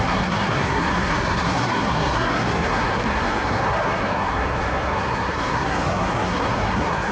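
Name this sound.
road traffic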